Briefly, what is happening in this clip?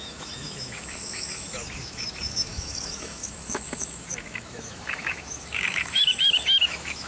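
Pond-side nature ambience: a steady high-pitched insect trill.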